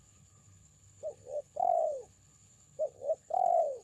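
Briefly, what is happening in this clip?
Spotted dove cooing over and over.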